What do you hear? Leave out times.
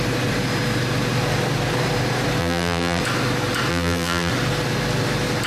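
Ball-peen hammer striking a steel chisel held against the hub nut of a pulverizer grinding disc.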